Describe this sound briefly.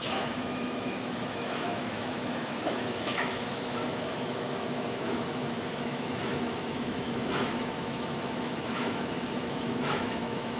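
Samsung surface-mount pick-and-place machine running.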